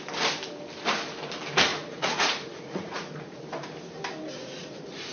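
A thin embossed ceiling tile crinkling and rustling as it is handled overhead and pressed up against the ceiling, in a string of irregular short crackles.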